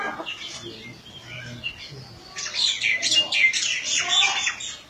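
Small birds chirping in a quick, dense chatter for about two seconds past the middle, high-pitched and much louder than the faint voices heard at the start.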